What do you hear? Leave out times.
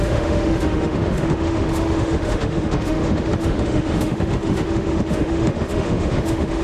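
Motorboat engine running steadily at cruising speed, about 36 mph, a constant hum under heavy wind on the microphone and the rush of the water.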